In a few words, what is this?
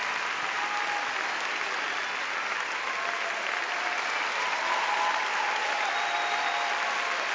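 applause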